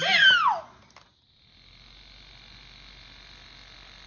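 A baby's high-pitched shriek, one arching rise and fall in pitch lasting under a second at the start, followed after a click by a faint steady hum.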